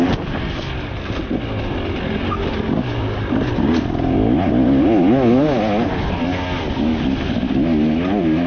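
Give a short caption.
2024 KTM 300 XC two-stroke dirt bike engine revving hard and constantly.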